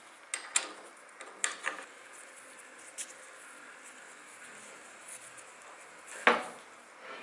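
Light metallic clicks and clinks of an Allen key working the threaded top cap of a scooter fork leg as it is screwed back in, with a few scattered ticks early and a louder knock about six and a half seconds in.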